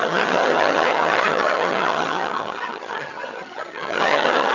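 Studio audience laughing, easing off a little about three and a half seconds in, then swelling again.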